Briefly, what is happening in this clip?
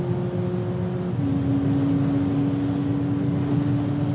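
Volkswagen Polo GTI's turbocharged 2.0-litre four-cylinder engine heard from inside the cabin under acceleration.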